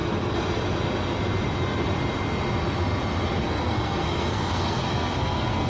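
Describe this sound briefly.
Jet airliner engines running, a steady roar that slowly grows louder, with a thin high whine on top.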